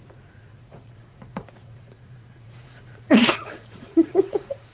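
A child bursts out laughing a little over three seconds in, then giggles in short bursts.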